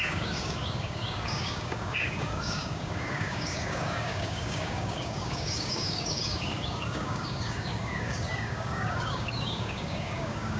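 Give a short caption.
Many birds calling and chirping over a steady low rumble.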